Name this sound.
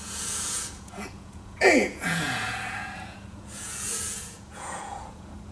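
breathing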